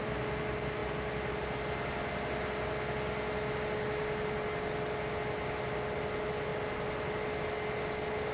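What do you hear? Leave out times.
Cummins ISC diesel engine of a Kenworth T300 bucket truck running steadily while its hydraulics work the Hi-Ranger boom, with a steady whine over the engine sound.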